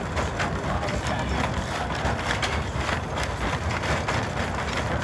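La Trochita narrow-gauge train running: a steady low rumble of the carriage on the rails with a constant clatter of knocks and rattles.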